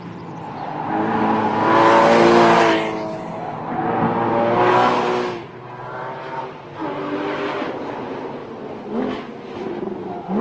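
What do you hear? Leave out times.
Porsche Cayman GTS flat-six engine at full throttle.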